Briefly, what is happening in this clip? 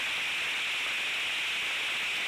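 Radio-controlled trainer model plane's engine and propeller heard from a camera mounted on the plane, a loud, steady, hissing drone with rushing air.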